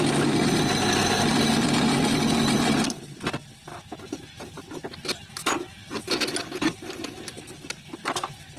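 Electric drill running under load as its bit bores through a metal intake adapter plate clamped in a vise, stopping abruptly about three seconds in. After that come scattered light clicks and scrapes of the metal being handled.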